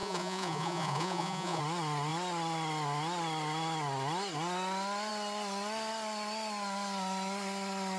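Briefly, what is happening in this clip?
Two-stroke chainsaw running at high revs, cutting into anjili (wild jack) wood.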